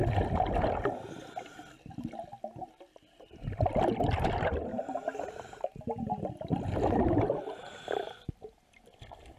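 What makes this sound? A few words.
bubbles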